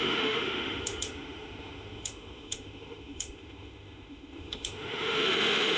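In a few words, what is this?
cooling fan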